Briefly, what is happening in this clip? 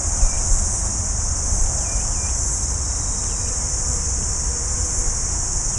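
Steady, unbroken high-pitched insect chorus.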